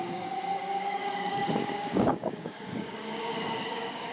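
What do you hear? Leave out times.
Class 357 Electrostar electric multiple unit pulling out of the station and gathering speed as it runs past, its traction motors whining in a slowly rising pitch. A few sharp knocks sound over the top.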